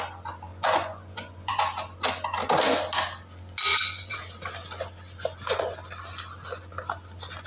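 A thin metal pick scraping and scratching along the molding groove of a wooden door: a run of short, irregular scrapes and clicks, the loudest about three and four seconds in. A low steady hum runs underneath.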